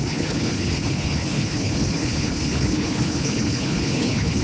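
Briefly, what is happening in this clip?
Steady outdoor noise.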